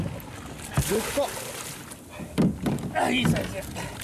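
Water rushing into a plastic cooler holding freshly caught fish, churning it to foam, with a couple of thumps against the cooler.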